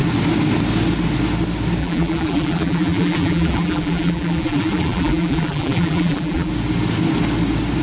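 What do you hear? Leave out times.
Boeing 777 jet engines running at taxi power as the airliner lines up on the runway, heard from inside the passenger cabin as a steady low drone.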